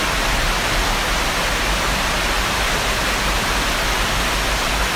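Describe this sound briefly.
Heavy rain falling steadily, a dense even hiss.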